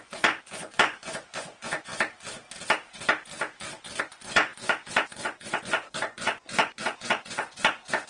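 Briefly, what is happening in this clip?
Chef's knife slicing a green onion on a zelkova hardwood cutting board.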